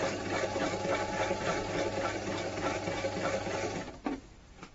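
Vintage electric sewing machine running steadily, its motor humming under a rapid stitching rhythm. It stops about four seconds in, followed by a click and a few light handling knocks.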